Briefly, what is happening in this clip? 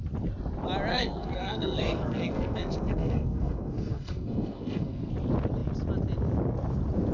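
Wind buffeting the microphone as a heavy, steady rumble on an open lake.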